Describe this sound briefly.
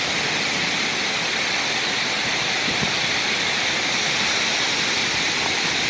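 Gokak Falls in full flood: a large waterfall's steady rush of water pouring into the swollen, churning muddy river below.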